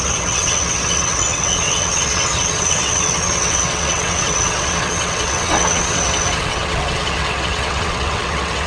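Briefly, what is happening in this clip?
Class 52 Western diesel-hydraulic locomotive's twin Maybach engines running steadily at low revs.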